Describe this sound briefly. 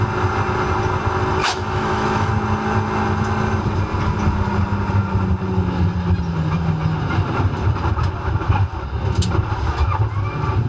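Renault Clio Cup race car's engine heard from inside the cockpit, holding a steady high note down a straight.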